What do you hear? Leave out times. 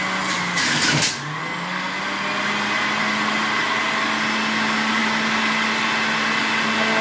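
Electric juicer running, its motor hum sagging in pitch each time pieces of lemon with the peel on are pushed down the chute.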